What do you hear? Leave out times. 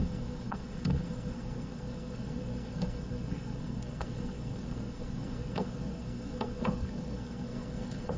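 Scattered sharp knocks and clicks.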